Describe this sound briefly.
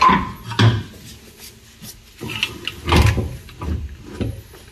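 Irregular knocks, scrapes and rubbing of metal parts as a Jeep Wrangler JK's steering gear is worked loose by hand under the vehicle, hung up on the steering-linkage pinch bolt.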